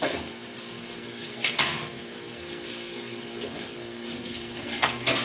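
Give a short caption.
A metal knife blade tapping and scraping on a flat stovetop griddle as meat, ham, cheese and green onion are chopped and mixed together. A handful of sharp taps come at irregular intervals over a steady low hum.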